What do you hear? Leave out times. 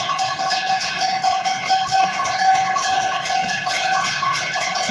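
Metal bells rung rapidly and without a break, a dense clanging over a steady ringing tone.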